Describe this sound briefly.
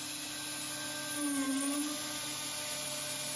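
HOMAG BOF 311 Venture 15L CNC machining centre's spindle running with a steady whine.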